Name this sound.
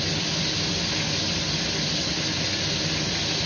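frying pan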